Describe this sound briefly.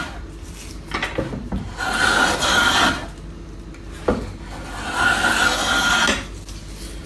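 Restored bench hand plane shaving a wooden board.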